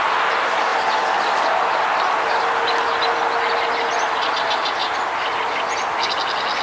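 Steady outdoor background noise with a faint hum, and small birds chirping in quick runs from about two and a half seconds in.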